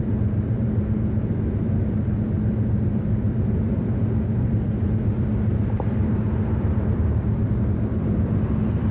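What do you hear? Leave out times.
Steady low hum of an idling vehicle engine.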